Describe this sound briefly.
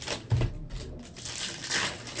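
Foil trading-card pack wrappers crinkling and tearing open in repeated bouts, with cards being handled, and a few soft thumps on the table in between.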